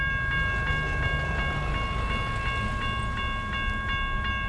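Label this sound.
crossing bell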